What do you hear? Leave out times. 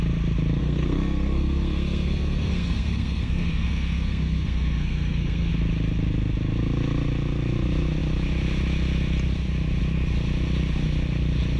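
Beta 500 dual-sport motorcycle's single-cylinder four-stroke engine, breathing through an FMF 4.1 muffler, running under way. Its pitch rises and falls again and again with the throttle.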